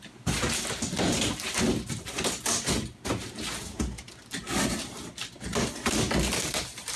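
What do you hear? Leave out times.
Cardboard shipping box being opened by hand.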